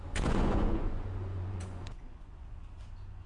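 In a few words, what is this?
bang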